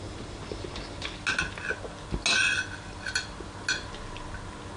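Metal spoon clinking and scraping against a ceramic bowl while scooping rice: about six short clinks with a brief ring, the loudest about two and a half seconds in.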